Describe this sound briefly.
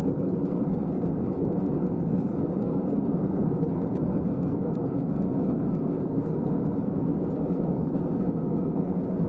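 Cabin noise inside an Airbus A321-212 in flight, heard from a window seat over the wing: the CFM56 turbofan engines and the airflow past the fuselage make a steady low drone with no change.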